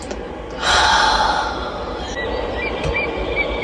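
A woman's long sigh, a single breathy exhale about a second in that fades away.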